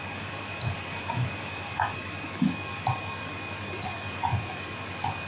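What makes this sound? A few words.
computer mouse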